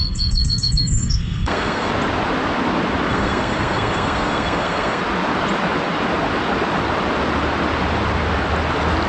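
Small birds chirping, with a quick trill of repeated high notes, over a low rumble. About a second in this cuts suddenly to a steady rushing noise, the Delaware River running high at flood stage.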